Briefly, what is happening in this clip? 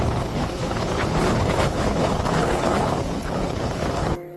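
Heavy surf breaking against rocky cliffs, a loud, continuous rushing noise, with wind buffeting the microphone.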